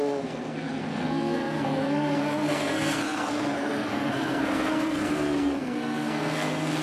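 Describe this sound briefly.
Engines of several Lightning Sprint cars racing on a dirt oval, their pitch rising and falling over and over as they accelerate down the straights and back off into the turns.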